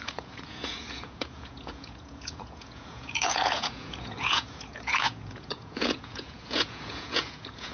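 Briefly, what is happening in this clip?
Close-up chewing of a baked oyster topped with fish roe and green onions.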